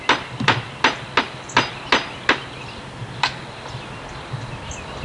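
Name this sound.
hammer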